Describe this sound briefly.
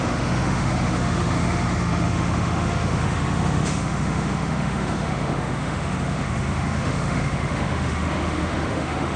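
Crawler bulldozer's diesel engine working hard as it pushes dirt, a steady loud drone whose pitch rises and falls with the load.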